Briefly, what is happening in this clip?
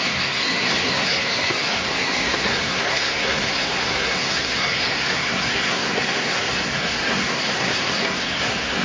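Steady outdoor background noise, an even rushing hiss.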